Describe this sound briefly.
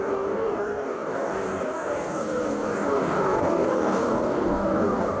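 Race car engine running at racing speed around a short oval.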